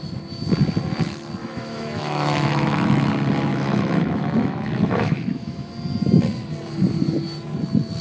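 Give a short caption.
Synergy E7SE 700-class electric RC helicopter flying 3D aerobatics: the rotor blades whoosh and chop, swelling and fading in loudness as it manoeuvres, with a thin steady high whine underneath.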